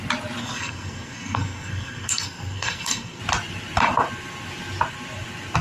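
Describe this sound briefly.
Scattered light clicks and taps of fingers and small amulet stones against a wet plastic plate.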